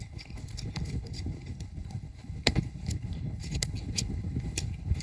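Open wood fire burning, with a few sharp crackling pops scattered through a steady low noise.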